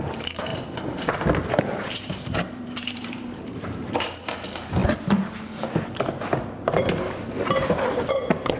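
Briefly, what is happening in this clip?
A bunch of keys jangling as the packing tape on a cardboard microwave box is cut open with a key, with irregular scraping, tearing and knocking of cardboard and packaging.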